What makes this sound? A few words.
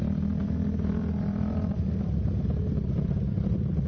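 ATV engine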